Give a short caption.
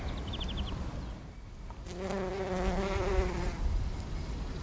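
Bumblebee buzzing in flight close by.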